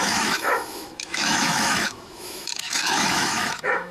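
4.8 mm round chainsaw file rasping across a chain's cutter tooth in three slow strokes, finishing the sharpened tooth.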